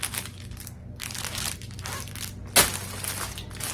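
Packaging crinkling and rustling as it is handled, in irregular bursts, with one sharp snap about two and a half seconds in.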